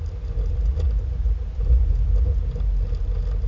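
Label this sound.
wind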